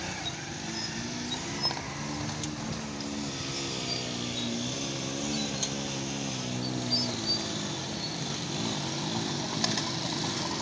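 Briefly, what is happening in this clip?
Small single-cylinder four-stroke Honda motorcycle engine running while riding over a rough dirt road, its pitch rising and falling with the throttle.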